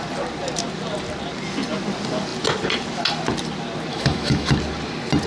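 Carving knife and fork clicking against a ceramic platter while the thigh is cut off a roast turkey at the joint: several sharp clicks in the second half.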